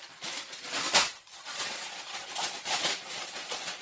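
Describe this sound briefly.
Sheet of baking parchment rustling and crinkling as it is handled.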